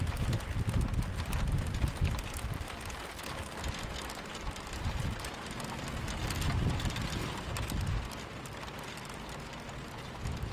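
Rain falling, with many small drop ticks, and gusts of wind buffeting the microphone in an uneven low rumble.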